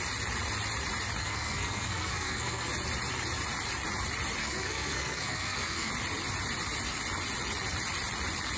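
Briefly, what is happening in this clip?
Ground-level jet fountain: many small water jets spraying up from the paving and splashing back onto the wet stone, a steady rushing splash with a low rumble underneath.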